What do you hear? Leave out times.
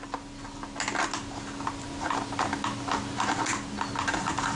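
Small irregular metallic clicks and scrapes of a cylindrical spanner tool turning a threaded retaining ring inside a Retina IIC camera body, tightening down the shutter and lens assembly. The clicks come singly and in quick little clusters.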